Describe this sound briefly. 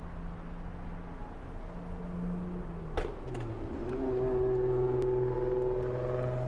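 Steady engine drone with several humming tones.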